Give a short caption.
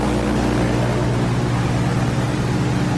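Viking aircraft engine and propeller running steadily at about 2,700 rpm, heard from inside the cockpit.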